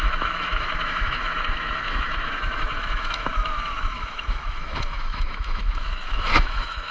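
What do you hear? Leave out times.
Electric motor of a Talaria Sting electric dirt bike whining under way.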